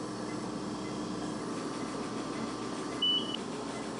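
A single short, high-pitched beep from a bedside patient monitor about three seconds in, over a steady hum of room equipment.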